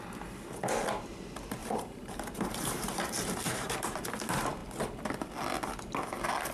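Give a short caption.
Cardboard packaging being handled: a small cardboard box is worked loose and lifted out of a cardboard insert.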